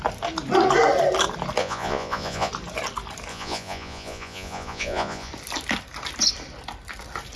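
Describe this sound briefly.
A large dog chewing and tearing at a raw whole duck.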